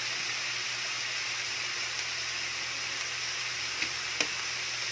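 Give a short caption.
String beans frying in a wok with a steady sizzle, and a few sharp metal clicks from the spatula against the pan.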